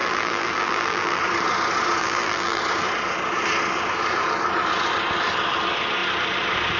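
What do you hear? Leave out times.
Engine of a tracked bucket lift running steadily.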